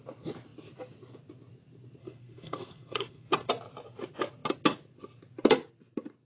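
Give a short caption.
Metal mess kit skillet and plate being pressed shut by hand into a tight-fitting closed container.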